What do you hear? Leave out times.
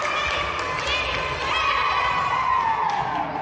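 Volleyball rally: sharp smacks of the ball being served, struck and hitting the hardwood floor.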